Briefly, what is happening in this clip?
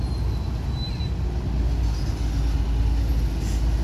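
CAT 320D excavator's six-cylinder diesel engine running steadily under hydraulic load as the long arm digs in the canal.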